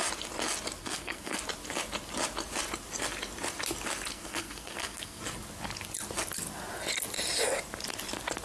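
Close-miked chewing of fresh cucumber, a quick run of crisp crunches. Near the end comes a bite into a boiled khinkali dumpling.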